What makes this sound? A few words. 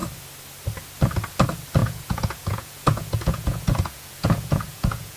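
computer keyboard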